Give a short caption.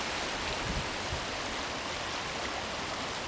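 River in full flood rushing over rocks with a steady, even roar of turbulent water.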